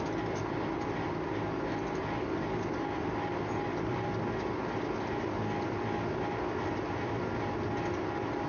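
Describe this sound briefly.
Wings of several ruby-throated hummingbirds humming steadily around a nectar feeder, with faint high chirps and ticks scattered through.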